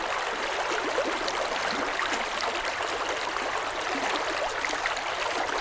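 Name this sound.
stream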